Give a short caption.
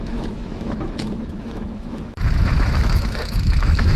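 Mountain bike rolling down a trail, heard through an action camera with wind rushing over its microphone. The bike clatters over the ground.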